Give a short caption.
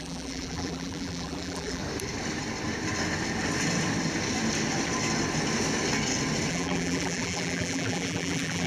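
Vintage two-axle trolley-pole tram passing.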